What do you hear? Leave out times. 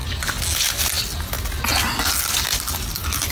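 Golden snub-nosed monkey biting and chewing crisp leafy greens.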